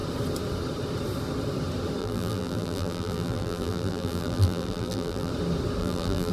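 Steady low hum of background noise, with a few faint ticks from a plastic stick stirring two-part glue in a plastic lid, and a soft thump about four and a half seconds in.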